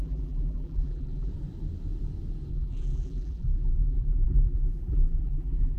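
Low, steady road rumble of a moving car heard from inside the cabin, with a brief hiss about two and a half seconds in.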